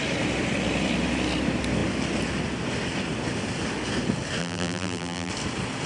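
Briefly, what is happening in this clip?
Fire hoses spraying water streams onto a smouldering garbage pile: a steady rushing hiss, with a low steady hum underneath.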